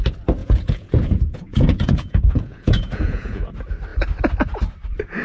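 A freshly landed flathead flapping on the carpeted deck of an aluminium boat: a rapid, irregular run of thuds and knocks.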